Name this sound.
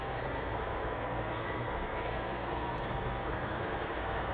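background noise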